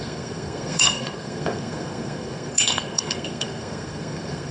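Metal chopsticks clinking against a small glass jar of ground white pepper: two sharp clinks, about a second in and just before three seconds, then a few lighter taps.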